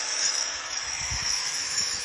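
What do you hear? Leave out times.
Angle grinder running steadily while grinding down a cow's overgrown hoof, with a high motor whine over the grinding noise.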